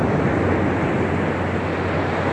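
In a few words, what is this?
ocean waves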